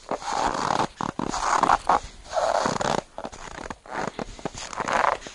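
Footsteps crunching on packed snow at a steady walking pace, about one step a second.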